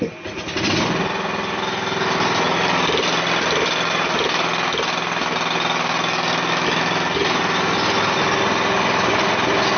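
Honda GX single-cylinder small engine started with its key-switch electric starter: a click, about a second of starter cranking, then the engine catches and runs steadily. This is the first test of the newly wired electric start.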